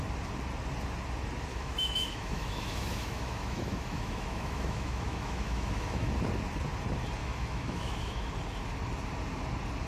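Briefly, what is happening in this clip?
Steady low rumble of a moving vehicle's engine and tyres on the road, heard from inside the cabin, with surrounding traffic. A few brief higher noises cut across it.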